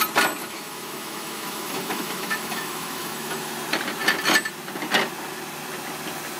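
Backhoe loader running steadily at a low level, with a few sharp metallic clanks from the digging bucket and its linkage, two near the start and a cluster about three and a half to five seconds in.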